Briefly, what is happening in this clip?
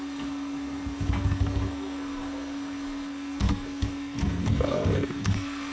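Typing on a computer keyboard: scattered key clicks and dull thuds, over a steady low hum.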